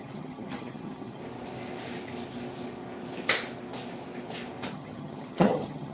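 Steady hum in a small room, with a sharp click about three and a half seconds in and a louder knock about five and a half seconds in.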